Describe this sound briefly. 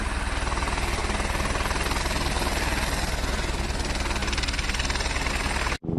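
Helicopter running, a noisy drone with a fast low rotor pulse.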